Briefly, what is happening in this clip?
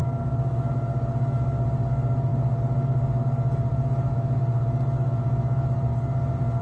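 Electric rack-railway car running steadily downhill, heard from inside the driver's cab: a loud, steady low hum with a fainter steady whine from its drive above it.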